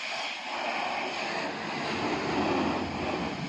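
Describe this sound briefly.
High-pressure washer jet spraying water onto a car, a steady loud hiss of spray.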